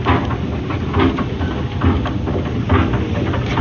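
Escalator running with a low steady rumble, with a soft thump about once a second as someone walks on its steps.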